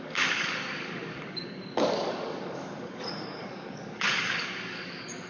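Jai alai pelota cracking hard against the fronton's walls and floor during a rally, three sharp hits about two seconds apart. Each hit echoes long through the large hall.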